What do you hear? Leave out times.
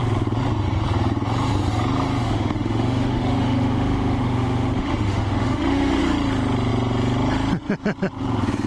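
Adventure motorcycle engine running under load at low speed through a snow crossing, its revs rising and falling.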